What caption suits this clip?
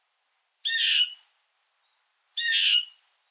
Blue Jay 2 - Grand Pre - Wolfville NS
Blue-Jay, nature